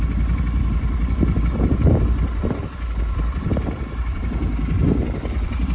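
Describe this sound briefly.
Triumph Scrambler 1200 XE's 1200 cc parallel-twin engine idling steadily.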